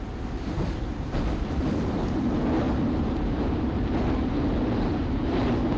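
Running sound of an Osaka Municipal Subway Series 21 (new 20 series) train: steady wheel and traction noise that grows louder about a second in, then holds.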